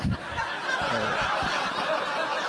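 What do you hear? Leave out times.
Live audience laughing together after a punchline: a dense, loud wash of laughter.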